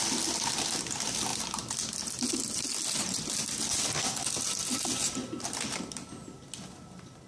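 Packaging rustling and crinkling, with many quick small clicks and scrapes, as a collectible statue is handled in its opened box; it dies down about six seconds in.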